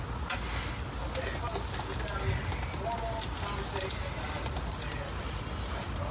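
Light, irregular clicks and taps of typing, the sharpest about half a second in, over a near-silent room. A few faint soft pitched sounds come and go in the background.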